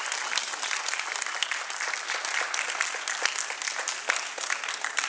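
Audience applauding, a dense patter of many hands clapping that thins out and grows quieter near the end.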